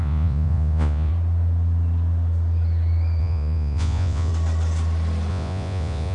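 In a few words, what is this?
engine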